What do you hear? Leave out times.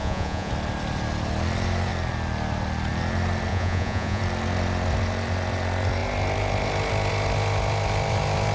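Small engine of a mini dirt bike running under way as it is ridden, its pitch rising and falling as the rider speeds up and eases off.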